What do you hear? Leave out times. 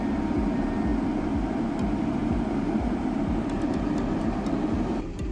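Diesel engine of a Komatsu PC200F tracked forestry excavator running steadily.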